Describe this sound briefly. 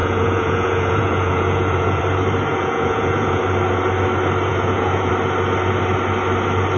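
John Deere 5075 tractor's diesel engine driving a tractor-mounted combine harvester at work, a steady drone with a steady whine from the running machinery over it.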